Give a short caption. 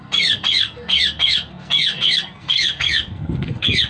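Indian ringneck parakeets squawking.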